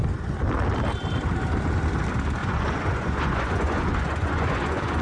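Wind buffeting the microphone of a handheld phone on a moving motor scooter, a rumbling rush mixed with the scooter's running and road noise.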